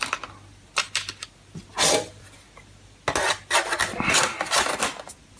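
Light clicks as the opened aluminium MacBook Pro is handled, then a run of scraping and rubbing as its aluminium bottom case is set back on.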